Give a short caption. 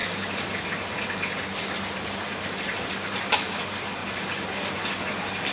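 Aquarium water bubbling from an air curtain, bubbles breaking at the surface in many small ticks, over a steady low hum from the pump.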